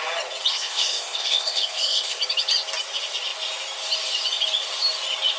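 Coloured pencil scratching across paper in quick, short hatching strokes.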